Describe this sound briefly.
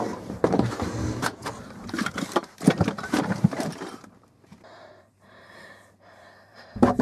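A door being banged and rattled, with scuffling.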